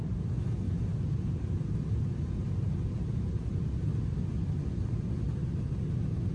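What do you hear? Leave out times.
Cabin noise of a Boeing 777-300ER in the climb after takeoff: the steady low rumble of its GE90 engines and the airflow past the fuselage.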